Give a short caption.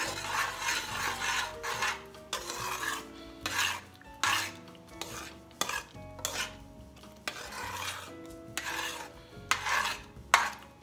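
A spoon stirring and scraping thick ground-meat tomato sauce around a large metal pot, in repeated rasping strokes with occasional sharp clicks against the pot.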